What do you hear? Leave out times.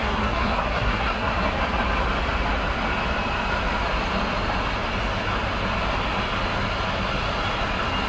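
Norfolk Southern mixed freight train rolling steadily past, its cars' wheels running on the rails with an even, continuous rumble and rail noise.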